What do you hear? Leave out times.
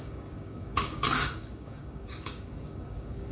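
Metal spoon and small steel bowl knocking and scraping against a large stainless steel mixing bowl: a few short clatters.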